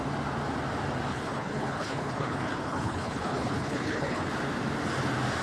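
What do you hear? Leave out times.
Train cars rolling past.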